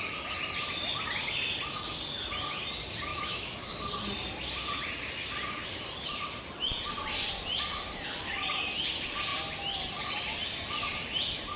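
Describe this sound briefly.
Outdoor ambience of insects and birds: a steady high insect drone under frequent bird chirps.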